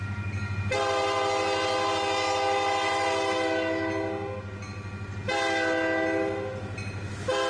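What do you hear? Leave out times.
Union Pacific diesel locomotive leading a double-stack intermodal train, its engine droning steadily as it passes. Its multi-chime air horn sounds long, long, short, long, the standard signal for a road grade crossing.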